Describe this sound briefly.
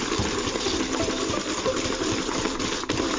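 Electric stand mixer's wire whisk beating egg yolks and sugar in a stainless steel bowl at medium speed: a steady whirring swish of the whisk through the thick mixture, with a faint motor hum underneath.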